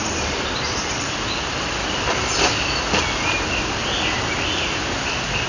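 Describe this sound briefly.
Birds calling with short chirps over a steady outdoor hiss, broken by two short sharp clicks.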